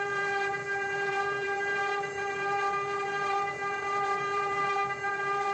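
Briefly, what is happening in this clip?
Multi-spindle CNC wood router running, its spindles giving a steady high-pitched whine over the rough noise of the cutters carving relief patterns into wooden panels.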